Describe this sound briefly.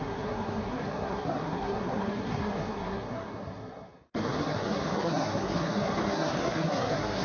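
Outdoor riverside noise with wind on the microphone.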